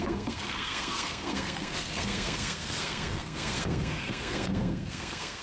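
Plastic trash bags rustling and crinkling as gloved hands shove them around inside a metal dumpster, with several dull knocks as a wooden furniture panel is shifted against them.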